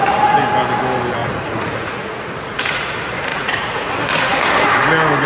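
Ice hockey play on the rink: skates scraping the ice and sticks and puck clacking, with sharp knocks about two and a half seconds in and twice more near the end. A distant shout rises about four and a half seconds in.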